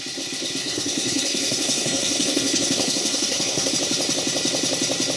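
Large twin-cylinder model steam engine running on compressed air. It grows louder over the first two seconds, then settles into a fast, even beat of exhaust puffs over a steady hiss of air.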